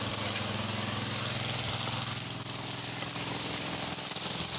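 Small engine running steadily at a constant speed, most likely the engine of the pump working the ditch, with light rustling and crackling of grass and twigs underfoot.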